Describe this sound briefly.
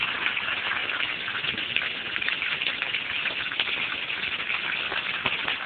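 A jet of water spraying up from the lawn and pattering down onto wet grass and puddles, a steady hiss with a few brief louder splashes.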